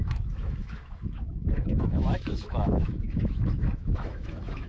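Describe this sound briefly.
Wind buffeting the microphone in a steady rumble, with small waves slapping and knocking against an aluminum boat hull.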